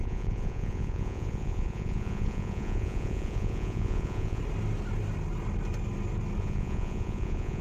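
Loaded truck's diesel engine running steadily, heard inside the cab with road rumble, while the truck drives on. A steady engine tone comes in about one and a half seconds in.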